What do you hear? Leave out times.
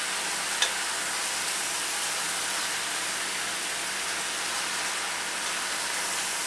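Mushrooms and garlic frying in oil in a skillet under a heap of fresh spinach leaves, a steady sizzle.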